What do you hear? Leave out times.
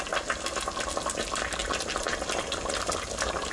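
Apple jam (apple slices in sugar syrup) bubbling at a boil in a steel pot on a gas stove: a steady crackle of many small pops. This is the third boil, with the slices gone translucent and the syrup thin and watery.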